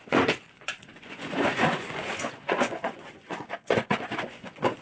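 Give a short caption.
Irregular rustling, clatter and light knocks of household items being handled and sorted by hand.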